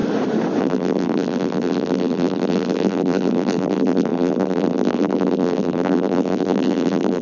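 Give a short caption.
Passenger train running steadily at speed, heard from beside the coaches: a loud, even rumble of wheels on track mixed with rushing air.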